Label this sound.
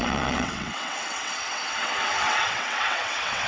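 jet airliner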